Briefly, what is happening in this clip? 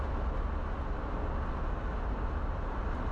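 Steady road and engine noise inside a car cruising at freeway speed: an even low rumble with tyre hiss over it.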